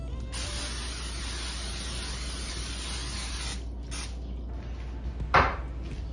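Extra virgin olive oil cooking spray hissing in one long spray of about three seconds, then a short second puff. A sharp knock follows a second or so later.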